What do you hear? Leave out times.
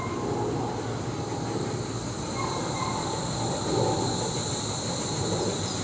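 Miniature railway train approaching in the distance, with a steady running noise from the locomotive and wheels on the track.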